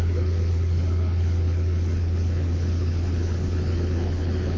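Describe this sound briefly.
Truck-mounted generator set running steadily: a loud, even low drone.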